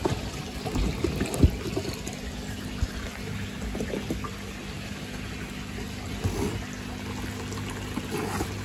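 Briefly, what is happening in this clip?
Steady running, trickling water with a low steady hum underneath, and scattered light clicks and rustles of handling.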